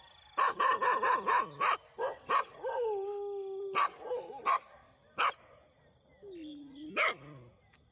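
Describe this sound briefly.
A dog barking again and again, with single sharp barks and quick runs of barks.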